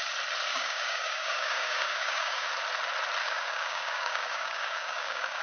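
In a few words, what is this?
frying sizzle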